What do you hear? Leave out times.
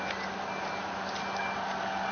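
A motor vehicle's engine running steadily.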